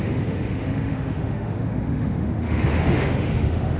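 Wind buffeting the microphone over the low, steady hum of an idling engine, with a louder rush of wind or water noise about three seconds in.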